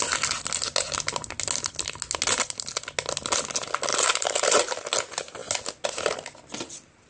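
Foil wrapper of a Pokémon TCG booster pack crinkling as it is torn open by hand and the cards are pulled out. The dense crackling thins out about six seconds in.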